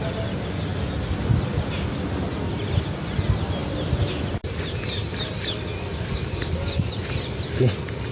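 Outdoor ambience: a steady low rumble with birds chirping faintly, the chirps more frequent in the second half. The sound cuts out for an instant about halfway, and there is a single soft thump near the end.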